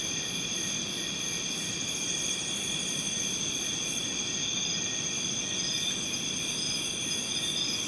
Iracambi - dusk
recorded at Iracambi, a NGO dedicated to preserve and grow the Atlantic Forest
Muriaé - MG, Brazil, 28 January 2017